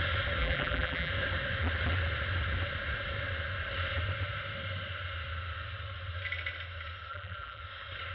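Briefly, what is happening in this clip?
Motorcycle engine running while riding, with steady wind and road noise on an action camera's microphone.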